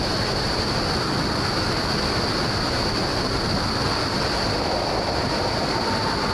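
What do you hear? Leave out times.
Steady in-flight noise of a Husky A-1C light aircraft: the engine and propeller running at a constant setting under the rush of wind on the microphone.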